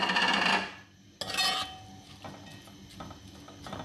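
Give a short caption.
Metal ladle scraping and clinking against an aluminium pot as sliced onions are stirred in hot oil.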